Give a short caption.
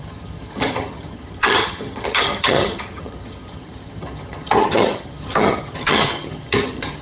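Irregular light clicks and knocks.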